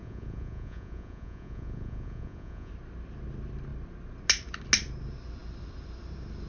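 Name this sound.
clicks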